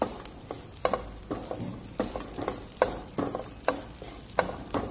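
Spatula stirring and scraping grated coconut roasting in ghee in a nonstick kadai, repeated strokes two or three a second over a low steady sizzle.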